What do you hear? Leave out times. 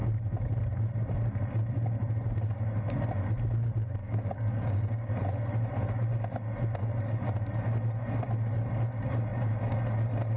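Loud, steady low rumble of a bicycle riding on wet pavement, heard through a handlebar-mounted GoPro Hero 2: wind and road vibration on the camera with tyre noise on the wet surface.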